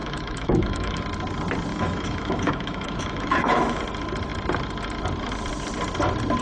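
A steady mechanical hum with short clanks and clicks about once a second, the loudest near the start and halfway through.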